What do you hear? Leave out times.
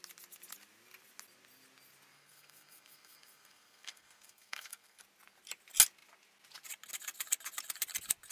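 Antique drawknife's steel blade, clamped in a vise, being sharpened by hand with back-and-forth strokes along its edge.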